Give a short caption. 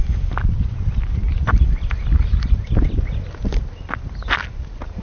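Wind buffeting a phone's microphone in a steady low rumble, with irregular short clicks and scuffs from footsteps and the phone being handled while walking.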